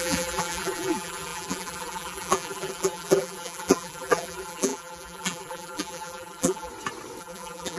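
Marinated chicken sliding from a stainless steel bowl into hot oil and fried onions, sizzling, the sizzle slowly dying down. A metal spoon scrapes the bowl out, clinking against the steel a dozen or so times from a couple of seconds in.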